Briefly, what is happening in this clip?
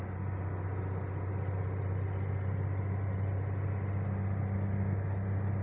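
Vehicle engine and road noise heard from inside the cab while driving, a steady low drone.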